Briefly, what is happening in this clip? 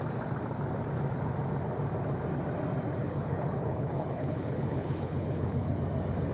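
Colas Rail Class 37 diesel locomotives pulling away under full power, their English Electric V12 engines running hard.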